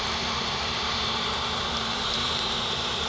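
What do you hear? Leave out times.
Steady rushing drone with an even low hum underneath, heard from the deck of a moving river cruise ship: its engines running and air rushing past.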